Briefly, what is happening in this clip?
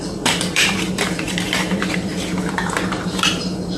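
Small scattered clicks and taps of a plastic cosmetic jar and its packaging being handled, over a faint steady low hum.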